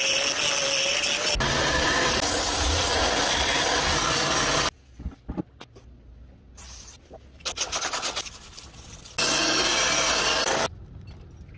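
A power grinder runs loudly against the steel of an axe head, throwing sparks, for about five seconds. Then comes quieter hand sanding of the steel with an abrasive strip, in short scraping strokes, and about two-thirds of the way through there is another loud stretch of grinding for a second and a half before quieter rubbing resumes.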